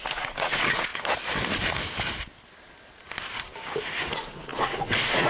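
Rustling and crackling handling noise on a phone microphone, with many sharp clicks, as the phone is moved and its lens covered. It eases off briefly about two seconds in, then picks up again.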